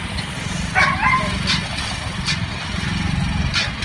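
A dog gives a short, high yip about a second in, over a steady low rumble; a couple of faint clicks follow later.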